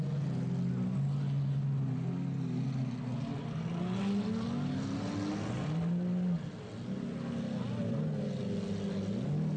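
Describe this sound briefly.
Lamborghini supercar engines idling and being revved in repeated short blips.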